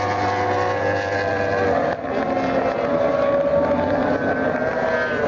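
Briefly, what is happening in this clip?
Several racing motorcycle engines at high revs through a corner, their pitches rising and falling as the riders brake, shift and accelerate, loud and continuous.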